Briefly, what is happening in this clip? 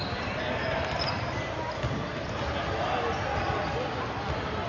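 A basketball bouncing on a hardwood court during a game, with players' calls and background voices in a large indoor gym.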